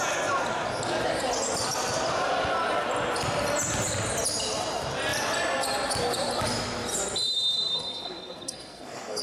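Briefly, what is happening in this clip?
Indoor basketball game: a basketball bouncing on a hardwood court, sneakers squeaking, and players' voices calling out, all echoing in a large hall.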